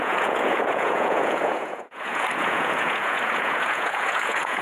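Sea water washing and sloshing against the shore rocks, a steady rushing noise that cuts out for a moment about two seconds in.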